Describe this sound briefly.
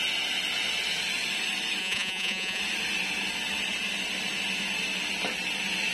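Keelat KEAB002 battery-powered electric leaf blower running steadily, a high-pitched whine over rushing air as it blows dry leaves.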